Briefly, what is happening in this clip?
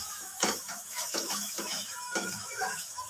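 A spatula stirring and scraping a thick onion-and-yogurt paste round a non-stick kadai in repeated strokes, over a soft sizzle of frying oil. The paste has cooked down until its water is gone and the oil is separating.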